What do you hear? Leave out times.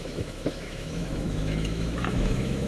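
A Honda car heard from inside the cabin pulling away.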